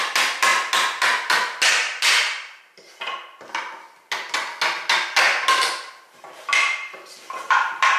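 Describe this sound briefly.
A white-headed mallet tapping hardwood frame pieces.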